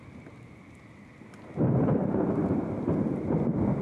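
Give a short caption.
Thunder during a thunderstorm, over steady rain.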